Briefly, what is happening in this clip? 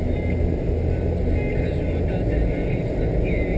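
A car driving on a paved road, heard from inside its cabin: a steady low rumble of road and engine noise with small swells in level.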